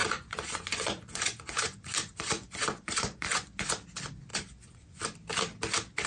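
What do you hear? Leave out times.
A deck of oracle cards being shuffled by hand.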